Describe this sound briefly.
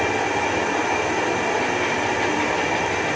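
Gas stove burner running under a wok of boiling water: a steady rushing noise with the bubbling of the pot, unchanging throughout.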